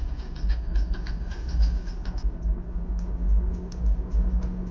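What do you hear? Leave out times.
Inside a moving car: a steady low rumble of road and engine, with a quick run of small light clicks or taps over it.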